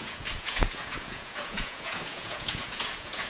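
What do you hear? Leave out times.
A small dog's claws clicking and skittering on a hardwood floor as it runs: a rapid, irregular run of light ticks.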